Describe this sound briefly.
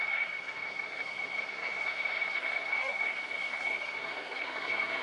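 Boeing 747-400's four General Electric CF6-80C2 turbofans at takeoff power: a loud jet roar with a high steady fan whine through the takeoff roll, lift-off and climb-out.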